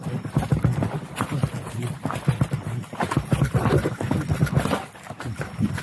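Hooves of a Japanese native horse clip-clopping at a walk on a gravel path: an uneven run of hoof knocks, several a second.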